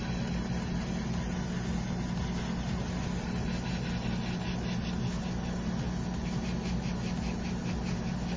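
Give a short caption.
Steady, unchanging motor hum from airbrushing equipment running, with an even hiss over it.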